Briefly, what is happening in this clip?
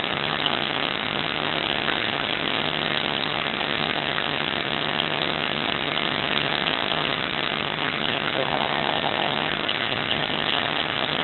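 Steady rain falling outside a window: an even hiss with scattered ticks of individual drops.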